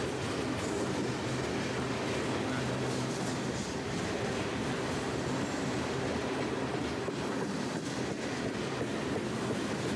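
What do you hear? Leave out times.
Freight train of covered hopper cars rolling past: a steady rumble of steel wheels on the rails with a continuous clickety-clack from the trucks.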